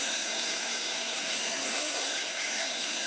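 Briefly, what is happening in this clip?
Belt grinder's motor coming up to speed.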